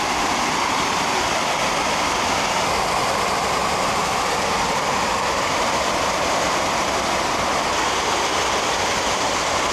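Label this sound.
waterfall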